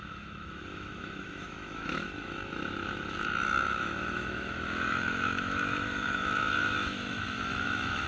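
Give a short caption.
Motocross dirt bike engines heard from a helmet camera, revving up and down with the throttle as the bike rides the track, among other dirt bikes.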